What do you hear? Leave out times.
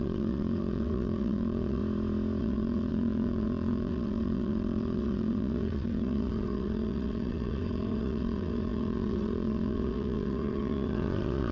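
Sport ATV engine running on a trail ride at a fairly steady throttle. The pitch holds level for long stretches.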